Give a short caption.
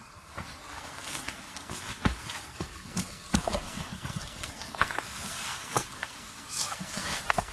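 Irregular footsteps, scuffs and gear rustling of a hiker with a heavy backpack climbing steep stone steps and rock.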